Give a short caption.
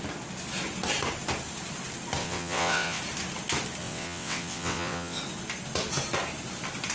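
Floor squeegee being pushed across a tiled floor, with irregular knocks and clatter as it works. A steady low hum runs underneath.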